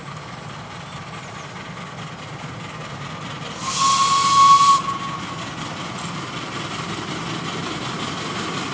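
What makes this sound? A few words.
steam locomotive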